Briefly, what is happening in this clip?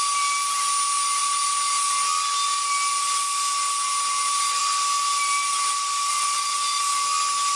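CNC router spindle milling a 2 mm fibreglass (GFK) sheet with a 2 mm diamond-toothed cutter: a steady high whine over a dense hiss of cutting and dust extraction.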